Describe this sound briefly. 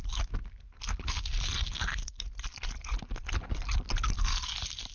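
Close-miked eating: crisp crunching bites and wet chewing of crispy-coated fried chicken and a sausage, in irregular clusters with short pauses between bites.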